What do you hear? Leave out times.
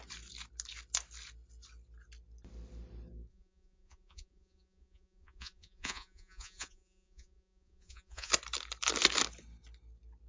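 Slime squeezed from a piping bag, stretched and folded by hand, making bursts of sticky crackling and clicking.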